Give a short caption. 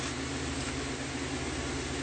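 Steady low mechanical hum.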